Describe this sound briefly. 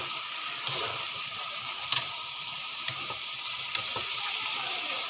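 Chopped vegetables sizzling steadily in a wok-style pan while being stir-fried.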